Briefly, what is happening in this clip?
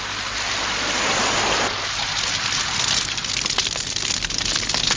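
Ocean surf: waves breaking and washing up the sand.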